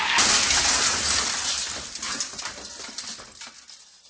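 A sudden loud crash that fades away over about four seconds, with a scatter of small breaking, debris-like ticks as it dies down.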